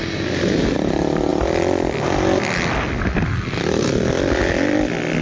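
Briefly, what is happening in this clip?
Pit bike's four-stroke single-cylinder engine racing, its pitch rising and falling over and over as the throttle is opened and shut through the corners, with wind rush on the helmet-mounted camera.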